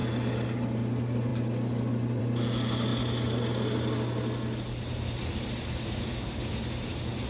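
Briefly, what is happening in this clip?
Wood lathe running with a steady motor hum while a skew chisel cuts a V-groove into the spinning wooden mallet head, giving a continuous scraping, hissing cut.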